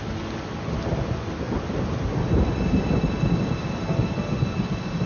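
Steady rain with a rolling rumble of thunder that swells through the middle. Two faint, steady high tones come in about halfway.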